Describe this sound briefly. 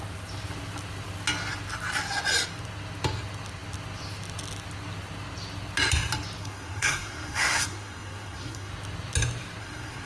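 Soup bubbling at a boil in a stainless steel pot while a metal spoon skims off the foam and fat.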